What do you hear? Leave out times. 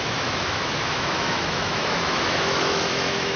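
Steady, dense road traffic noise from a mass of motor scooters, motorcycles and cars.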